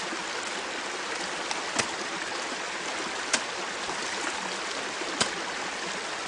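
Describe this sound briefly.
Steady rushing of running water, a glacial meltwater stream.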